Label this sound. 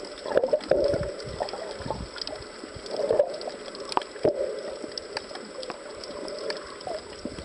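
water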